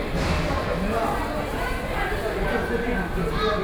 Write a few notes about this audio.
In the underground mall, Fast-food restaurants(KFC), Binaural recording, Zoom H6+ Soundman OKM II